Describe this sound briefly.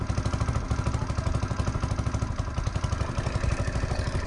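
Altered CD 70 motorcycle's single-cylinder four-stroke engine, fitted with a GN5 piston and a 27 cam, running steadily at idle. The rocker clearances have been left loose so the valves can seat, which gives a tappet 'tak tak' ticking.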